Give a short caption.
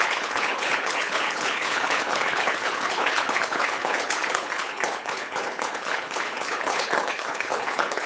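Audience applauding steadily after a talk.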